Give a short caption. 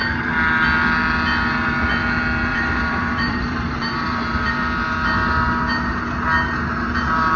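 Sound decoder of a Bachmann HO-scale ALCO S-4 model locomotive playing its diesel engine sound through the model's small speaker.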